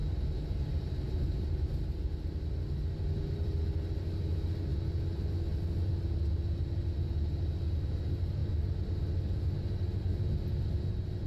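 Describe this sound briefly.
Steady low rumble of a moving road vehicle heard from inside its cabin: engine and tyre noise, with a faint whine that slowly drifts up and down in pitch.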